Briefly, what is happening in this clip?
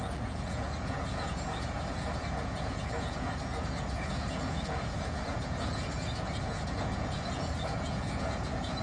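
Punni groundnut combine harvester working in the field: its engine and threshing machinery run steadily and loudly as the pickup reel feeds groundnut plants in.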